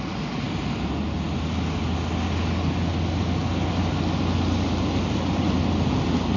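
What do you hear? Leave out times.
Traffic on a nearby road.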